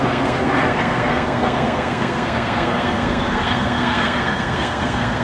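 Steady low drone of a distant engine.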